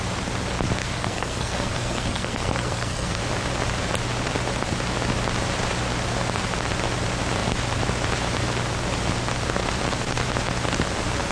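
Steady hiss and a low hum from a worn old film print's soundtrack, with a few faint crackles.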